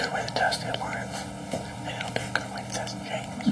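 A man whispering, with a short voiced word just before the end.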